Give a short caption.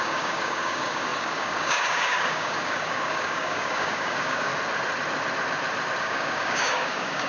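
Heavy truck's diesel engine running steadily.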